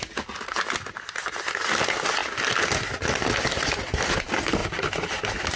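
Brown wrapping paper crinkling and rustling continuously as it is handled and unwrapped from a bullet mold half.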